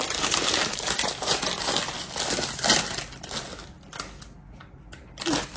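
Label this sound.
chip bag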